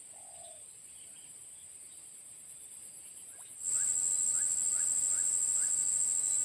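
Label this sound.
insects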